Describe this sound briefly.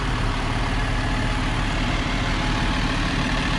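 Freightliner M2 truck's Mercedes-Benz diesel engine idling steadily.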